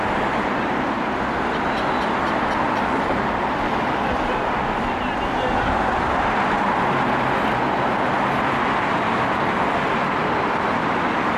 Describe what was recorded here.
Recording of birds flying and squawking, various groups chattering, different vehicles driving by, engines, baby stroller over cobblestone, kids chatting, banners flying in wind attached to a rope, car door slams.